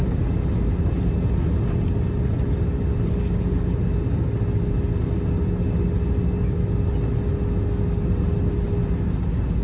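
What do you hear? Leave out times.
Airbus A320 cabin noise heard from a window seat.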